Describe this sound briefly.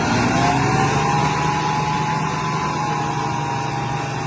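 A 4x4 pickup truck's engine revving hard under load while the truck is bogged in deep mud ruts on a steep climb.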